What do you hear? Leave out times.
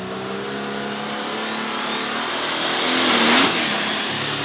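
International DT466 inline-six diesel engine of a triple-turbo dragster running and being revved.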